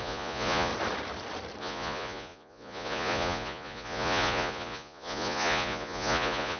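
Nylon tarp rustling in repeated swells, about a second each with short breaks between, as it is handled and pulled into shape for a shelter.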